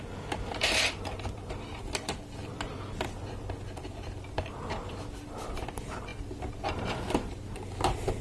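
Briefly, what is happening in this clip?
LEGO Technic plastic parts clicking and rattling as pins and axles are pushed into beams and pieces are handled.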